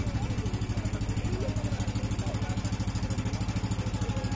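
Engine of a motorized outrigger boat running steadily under way, a fast, even chugging.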